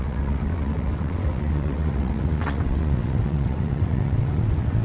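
Steady city street traffic noise, a low rumble of cars on the road. There is one brief click about two and a half seconds in.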